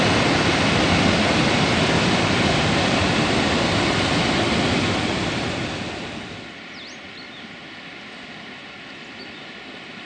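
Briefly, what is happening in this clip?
Rushing water of the Vadu Crișului waterfall on the Crișul Repede river.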